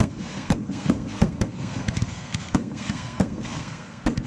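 Fireworks grand finale: aerial shells bursting in quick, irregular succession, about two or three loud bangs a second, over a continuous noisy haze.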